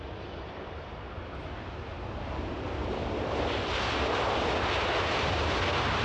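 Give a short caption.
Boeing 777 freighter's GE90 jet engines on landing rollout: the engine noise builds after touchdown.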